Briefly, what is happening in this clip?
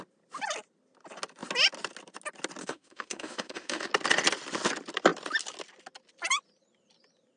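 Toy packaging being opened by hand: cardboard and plastic crinkling, rustling and tearing in stop-start bursts with short gaps between them.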